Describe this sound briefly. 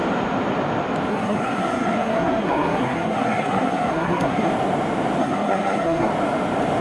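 Athens Metro train pulling out of an underground station: the electric traction motors whine upward in pitch as it accelerates away, over a steady rumble of wheels on rail.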